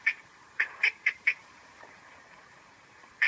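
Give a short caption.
Handler's tongue clicks (clucks) urging a pony on.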